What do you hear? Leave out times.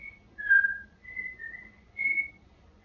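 Someone whistling a short, wandering tune of about five or six separate held notes.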